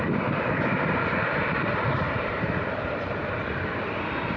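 The twin CFM56-7B turbofans of a Boeing 737-800 running at taxi power as the airliner rolls past: a steady jet whine and hiss with a low rumble underneath.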